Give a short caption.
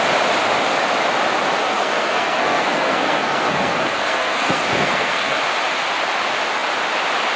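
Ocean surf washing onto a sand beach in a steady roar of breaking waves.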